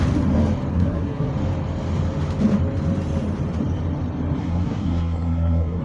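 Bus engine running, heard from inside the passenger saloon: a steady low rumble with a thin steady whine over it.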